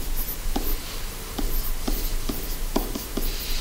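Stylus writing on a tablet screen: faint, irregular light taps and scratches as handwritten numbers and symbols are drawn, about two ticks a second.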